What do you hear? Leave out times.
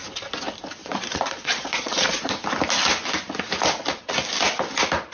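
A cardboard parcel being torn open by hand.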